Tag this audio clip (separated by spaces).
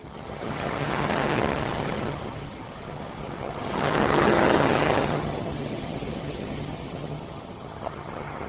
edited ocean-sounds